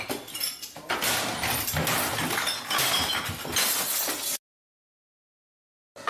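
Objects crashing and clattering, with glass and bottles clinking, as things are knocked and thrown about a cluttered room. The sound cuts out completely about four and a half seconds in for about a second and a half, then starts again.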